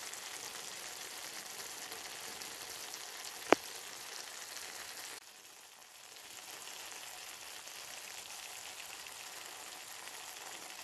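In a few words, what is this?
bird; tagine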